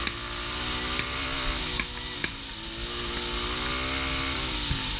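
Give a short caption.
Small off-road vehicle engine under way, revving up and falling back again and again, with short irregular pops and clatter; the engine is misfiring.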